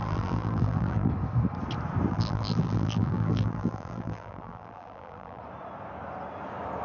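Wind buffeting an outdoor microphone, an uneven low rumble for about four seconds with a few light knocks, then dying down to a softer steady hiss.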